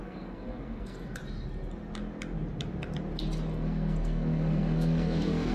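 Eating sounds: scattered light clicks of a fork against a plastic food container and a glass bowl, with chewing. Under them runs a low hum that grows louder over the second half.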